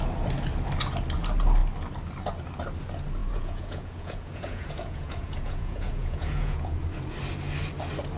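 Doberman eating raw food from a glass bowl: wet chewing and licking with irregular clicks of teeth and tongue against the glass, and a low thump about one and a half seconds in.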